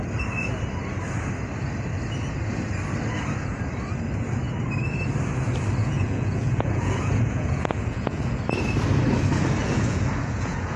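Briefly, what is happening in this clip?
Double-stack intermodal well cars rolling past: a steady rumble of steel wheels on the rails.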